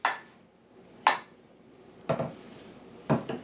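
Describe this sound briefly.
Metal spoon clinking and scraping against glass baking dishes as sauce is spread, in about twenty irregular taps and scrapes, some ringing briefly.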